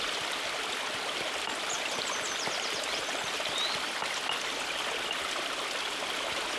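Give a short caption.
Stone pestle striking a stone mortar while pounding chillies and aromatics into rendang spice paste.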